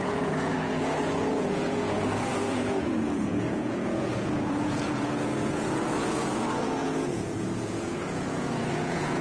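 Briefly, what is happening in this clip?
Dirt modified race car's V8 engine running hot laps, loud and continuous, its pitch rising down the straights and dropping as the car lifts for the turns, over and over.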